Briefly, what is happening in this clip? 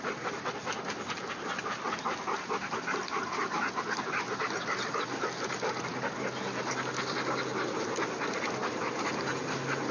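Beauceron dogs panting steadily and rapidly, quick rhythmic breaths.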